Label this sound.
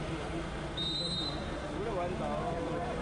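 whistle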